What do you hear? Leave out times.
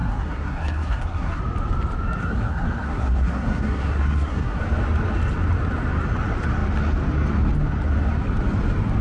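Street traffic running past, with a faint emergency siren wailing slowly up and down behind it.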